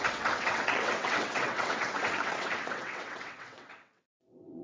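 Audience applauding, dying away about four seconds in. Near the end a sustained ringing tone of several steady pitches starts.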